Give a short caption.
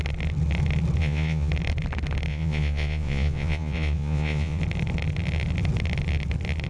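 Wind rushing over a bicycle-mounted camera's microphone on a fast road descent.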